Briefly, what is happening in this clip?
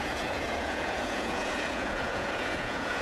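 Double-stack container freight cars rolling past on the rails: a steady, loud running noise of steel wheels on track.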